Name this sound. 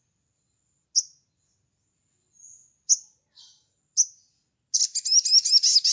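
sunbird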